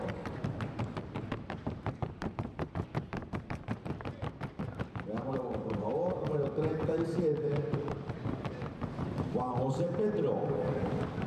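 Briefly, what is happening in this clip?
Paso fino horse's hooves beating a rapid, even rhythm on the competition sounding board, picked up by its microphone.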